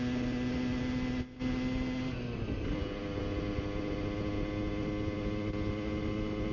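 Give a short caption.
2010 Yamaha TZR50 two-stroke engine, bored out to 70cc with a Polini CP21 carb and Technigas exhaust, running under way as heard from the rider's seat.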